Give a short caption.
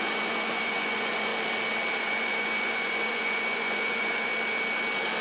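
Leaf blower running steadily with a loud rushing whine.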